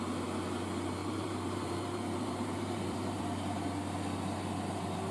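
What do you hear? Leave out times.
Fully loaded Hino 500 truck's diesel engine pulling steadily as the truck crawls slowly uphill past.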